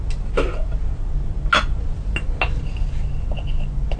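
A few scattered light clicks and knocks, the loudest about one and a half seconds in, over a low steady hum.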